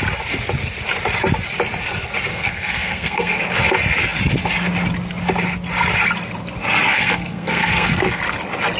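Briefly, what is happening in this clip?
Gasoline trickling from a plastic gas can into a bucket of roofing tar, with small knocks of a wooden stirring stick.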